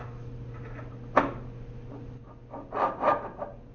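Steel T-nut locator being slid by hand along the T-slot of a CNC mill table, metal scraping on metal, with one sharp click about one and a half seconds in and a short run of metal clacks near three seconds in.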